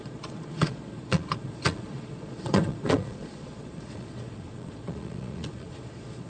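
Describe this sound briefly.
A car idling, heard from inside the cabin as a steady low hum, with a series of sharp, irregular clicks and knocks.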